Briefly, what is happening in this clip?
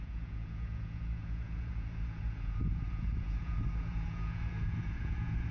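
Pacer diesel railbus running past slowly.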